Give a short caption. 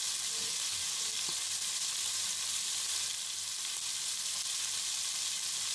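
Chicken livers frying in hot oil in a stainless steel pan.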